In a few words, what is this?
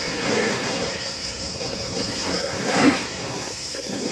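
sea waves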